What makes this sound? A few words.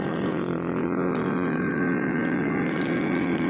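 outboard motor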